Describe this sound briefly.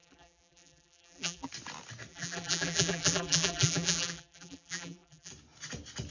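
Small plastic hanger scraping soap scum off ceramic wall tiles: rapid scratchy back-and-forth strokes in several runs.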